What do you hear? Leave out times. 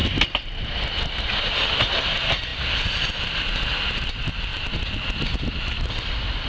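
Class 150 Sprinter diesel multiple unit running past and pulling away: low rumble of the train with rapid clicks of wheels over the rails and a steady high-pitched squeal over it.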